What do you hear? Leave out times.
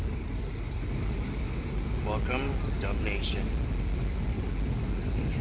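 Steady low rumble of a jet airliner's engines and airflow heard inside the cabin on final approach, flaps extended.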